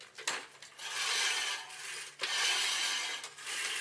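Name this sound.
reel mower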